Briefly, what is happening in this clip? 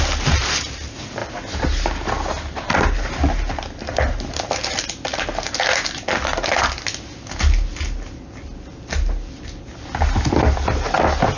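Unwrapping and opening a sealed 2021 Panini Limited Football hobby box: plastic wrap crinkling and tearing, with the cardboard box and its foil-wrapped card packs handled and set down. Scattered rustles with quiet gaps and a few sharp taps.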